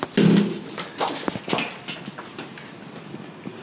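Knife chopping an apple on a wooden desktop: a quick run of sharp knocks in the first two seconds, the loudest about half a second in, then a few faint taps.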